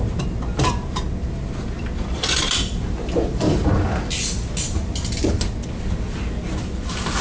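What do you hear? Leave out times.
Scattered clinks and knocks of metal parts and tools being handled.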